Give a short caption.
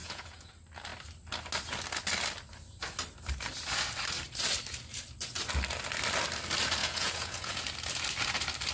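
Plastic packaging bag crinkling and rustling as it is handled and opened to get at the RC crawler axles.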